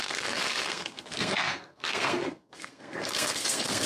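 Clear plastic bag of small mounting hardware crinkling as it is handled by hand, in irregular spells with brief pauses.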